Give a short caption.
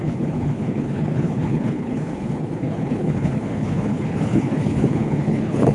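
A vehicle driving along a road.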